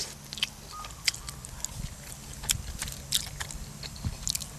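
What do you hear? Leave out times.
Close-miked chewing and biting of crunchy food, with many irregular sharp crunches, some much louder than the rest, over a steady low hum.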